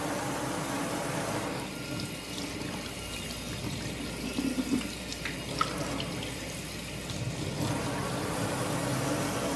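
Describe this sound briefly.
A series of knocks and clatters over a low steady hum as things are handled in a freezer.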